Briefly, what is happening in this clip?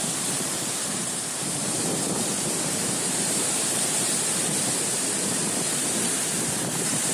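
Rushing river water released from the Tungabhadra Dam's open spillway gates, churning in rolling standing waves over a flooded bank, with wind buffeting the microphone.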